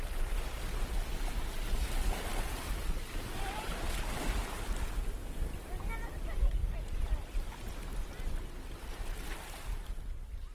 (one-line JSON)
{"title": "Ringstead Bay, Dorchester, Dorset - Sounds of the shore", "date": "2015-08-21 15:15:00", "description": "Children from Dorset Beach School recording and talking about the sounds of the waves landing on the shore at Ringstead Bay.\nDorset Beach School is part of Dorset Forest School.\nSounds in Nature workshop run by Gabrielle Fry. Recorded using an H4N Zoom recorder.", "latitude": "50.63", "longitude": "-2.36", "timezone": "Europe/London"}